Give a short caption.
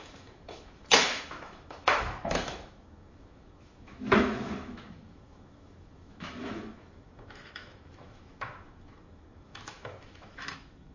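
Knocks, thumps and rustling of someone moving about and handling things at a desk.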